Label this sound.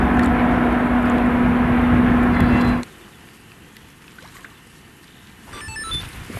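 motor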